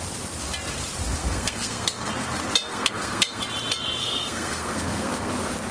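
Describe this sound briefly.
Food sizzling on a large flat steel griddle while a metal spatula stirs and spreads it, scraping across the metal.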